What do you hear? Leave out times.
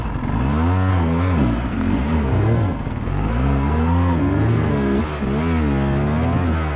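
Enduro dirt bike engine revved up and down again and again under blips of the throttle while climbing a rocky trail.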